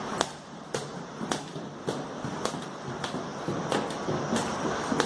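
Footsteps climbing polished stone stairs, a sharp step a little under twice a second, evenly paced.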